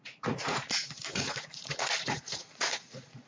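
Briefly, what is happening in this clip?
Trading card pack wrappers being torn open and crinkled by hand, with the cards handled and shuffled, in a run of irregular rustling and crackling bursts with short pauses.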